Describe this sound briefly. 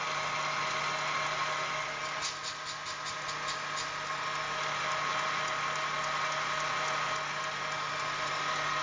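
Valve seat cutting machine running steadily, its spindle turning a modified 20-degree cutter that relieves the edge of a V8 cylinder head's combustion chamber around the valve seat.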